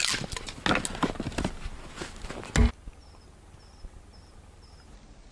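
A quick series of sharp cracks and crunches, ending with a hard knock about two and a half seconds in. After that it goes quiet except for four faint, short, high chirps.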